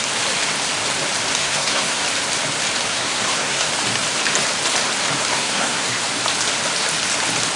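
Steady rain falling on tree leaves, with many scattered drop ticks.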